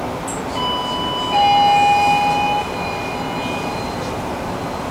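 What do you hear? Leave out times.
Tram running with a steady rumble.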